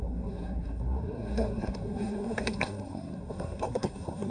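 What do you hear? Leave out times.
Horse tack being handled as a Western saddle is put on and cinched: metal buckles and rings clinking and jingling.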